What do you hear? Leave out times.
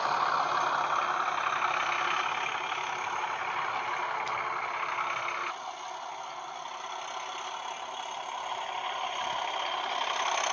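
Model Class 37 diesel sound (Coastal DCC Class 37/0 file on a LokSound decoder through an EM1 speaker), an English Electric V12 engine note that opens up as the loco pulls away.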